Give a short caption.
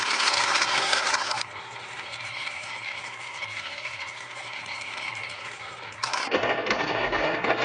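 Dozens of marbles rolling and clicking together along a wavy groove in a wooden track, a dense continuous rattle.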